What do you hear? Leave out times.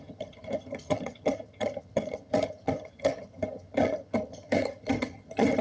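A screwdriver clicking and scraping against the plastic shell of a wireless gamepad while a deep-set screw is worked out.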